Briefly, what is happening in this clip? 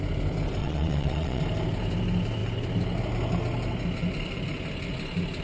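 Cabin sound of a full-size Chevrolet truck creeping in slow traffic: the engine running at a low, steady hum near idle, with road noise.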